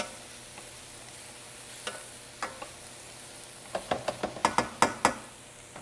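Squash, eggplant and onion sautéing in hot oil in a stainless steel pan with a soft sizzle, while a wooden spatula stirs and knocks against the pan. A few single knocks come first, then a quick run of them about four seconds in.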